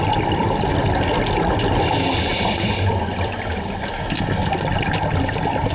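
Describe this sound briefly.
A scuba regulator breathing, recorded underwater.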